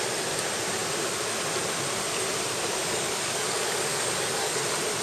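Mountain stream water rushing over rocks, a steady, unbroken rush.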